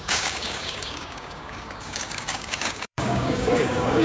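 Low outdoor background noise with a few brief rustles or clicks, then an abrupt cut near the end to the murmur of people talking at café tables.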